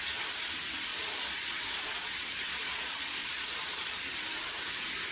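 Handheld hair dryer blowing a steady, airy hiss at close range, drying a dog's wet coat.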